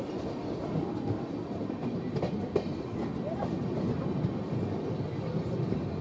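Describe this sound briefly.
Express passenger train coaches running at speed, heard from on board: a steady rush of wheels and wind with an irregular clickety-clack of wheels over the rails.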